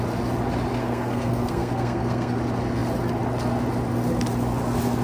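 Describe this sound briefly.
Busy grocery-store background: a steady low electrical hum under indistinct voices, with a few sharp clicks and crinkles as a plastic bag is handled.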